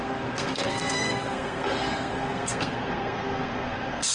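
Resistance spot-welding station with a rivet feed system, played over a hall's speakers. It gives a steady mechanical hum with a few clicks and a brief buzzing rattle about a second in. Near the end comes a loud burst of air hiss lasting about half a second.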